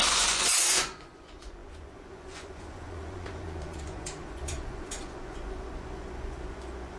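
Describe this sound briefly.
Cordless drill driving a fastener into the steel battery rack.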